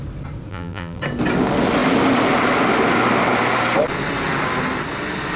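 Countertop blender running at high speed, puréeing carrot chunks with water. It starts about a second in after a few clicks, runs loud and steady, and eases slightly a little after three and a half seconds in.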